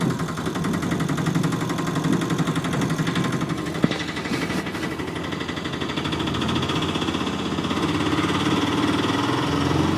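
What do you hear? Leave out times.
Auto-rickshaw engine running steadily.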